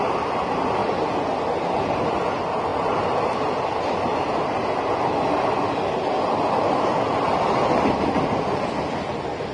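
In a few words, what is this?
train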